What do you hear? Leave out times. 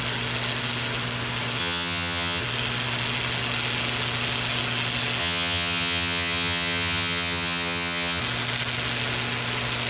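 Handheld laser cleaner stripping the zinc coating from a steel channel: a steady high hiss over a steady low hum.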